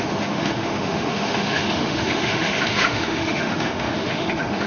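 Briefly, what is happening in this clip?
Chicken nuggets deep-frying in a pot of hot oil: a steady sizzling bubble.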